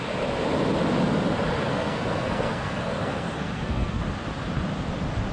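Ocean surf washing up a sandy beach in a steady rushing wash, with wind buffeting the microphone.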